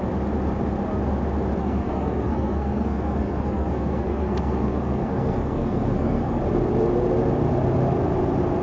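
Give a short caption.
A 2009 New Flyer DE40LF diesel-electric hybrid bus running, heard from inside the passenger cabin: its Cummins ISL diesel engine and Allison EP 40 hybrid drive as the bus moves through traffic. A whine rises in pitch and later falls again.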